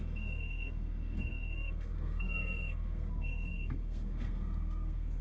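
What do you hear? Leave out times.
A stationary tram, heard from inside, with the steady low hum of its onboard equipment.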